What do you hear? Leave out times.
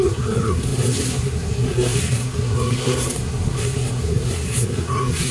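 Double-edge safety razor scraping through lathered stubble in many short, irregular strokes, faint, over a low steady hum.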